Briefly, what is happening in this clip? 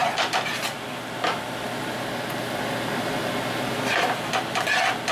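A plastic spatula scraping and knocking against a frying pan and a plastic food container as cooked chicken is scooped out and transferred. The clatters come in irregular clusters over a steady hiss.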